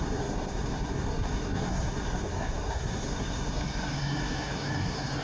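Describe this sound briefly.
Boeing CH-47 Chinook helicopter running on the ground: its twin turbine engines and tandem rotors make a steady noise with a high turbine whine.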